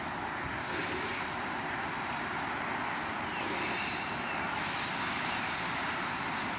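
Steady outdoor ambient noise, an even hiss with a few faint short high chirps scattered through it; it drops out for an instant near the end.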